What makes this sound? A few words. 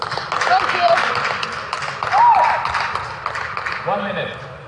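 applause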